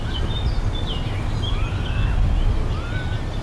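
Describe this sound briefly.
Small birds chirping and twittering in a steady chorus, with a few short slurred whistles among them, over a low steady rumble of outdoor noise.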